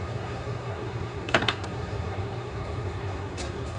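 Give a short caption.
Spice shakers being handled while seasoning.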